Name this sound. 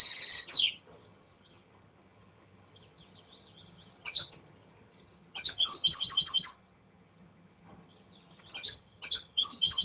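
canary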